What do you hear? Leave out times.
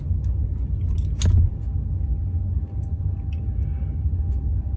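A few sharp metallic clicks and knocks of hand tools on a workbench: a soldering iron and slip-joint pliers holding a wire.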